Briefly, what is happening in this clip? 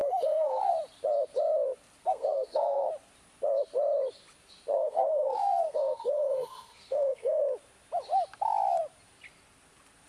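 Spotted dove cooing.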